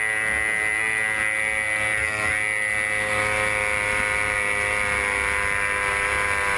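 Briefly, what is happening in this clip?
Racing outboard engine of a C-class runabout race boat running at high revs, heard from the cockpit along with wind and water rush.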